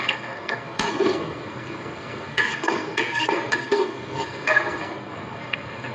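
Slotted metal spoon stirring and scraping vegetables and chicken in a metal pot, with several sharp clinks of spoon on pot, some ringing briefly, over a faint steady frying hiss.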